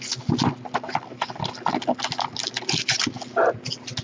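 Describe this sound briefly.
Foil wrappers crinkling and rustling as trading-card packs and boxes are handled and torn open, with scattered sharp taps and knocks at irregular intervals.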